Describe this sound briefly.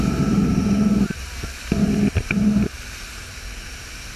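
Motorboat engine running under way, a steady droning hum over rushing water and wind on the microphone.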